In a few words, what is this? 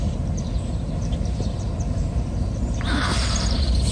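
outdoor ambience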